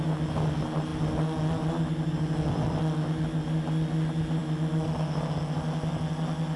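450-size quadcopter's brushless motors (Multistar 2212 920kv) and 10x4.5 propellers running steadily in flight, a loud, even buzz with a strong low hum, picked up by a camera mounted on the frame.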